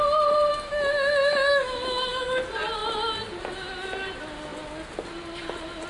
berlin, friedrichstr. - singer in front of bookstore
afternoon, crowded, christmas singer in front of dussmanns book store. steps. coins in tin can.